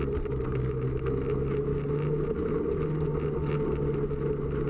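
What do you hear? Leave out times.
Snowmobile engine running steadily under way.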